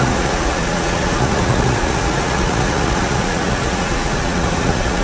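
Steady road and engine noise heard inside the cabin of a moving car: an even rush with a low rumble underneath.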